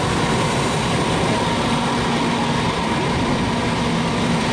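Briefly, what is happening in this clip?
Boeing 767-300F freighter's twin turbofan engines running at taxi power before takeoff: a steady jet rumble and hiss with a faint high whine.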